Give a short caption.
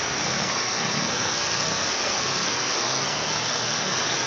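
Steady, even hiss throughout.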